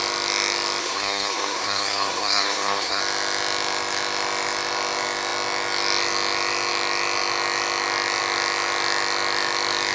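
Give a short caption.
Electric dog grooming clippers running in a steady buzz, brightening now and then as the blade works through the coat.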